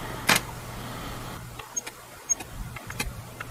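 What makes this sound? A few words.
camera shutter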